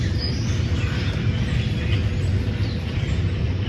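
A few short, faint bird chirps over a steady low background rumble.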